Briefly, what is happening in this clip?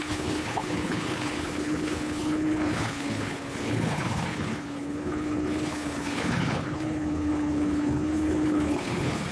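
Forestry drum mulcher on a Cat 299D3 compact track loader, grinding brush over the loader's diesel engine: a loud, steady hum from the spinning cutter drum.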